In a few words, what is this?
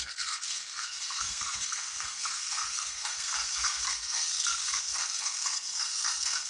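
toy motor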